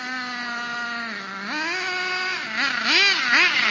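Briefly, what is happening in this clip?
Nitro engine of a Redcat Aftershock 3.5 RC monster truck revving up and down in repeated throttle blips, loud in long stretches and quieter in between. A small child's voice is heard at times.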